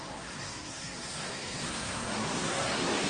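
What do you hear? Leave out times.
F/A-18 fighter jet's engines coming in to land on a carrier flight deck.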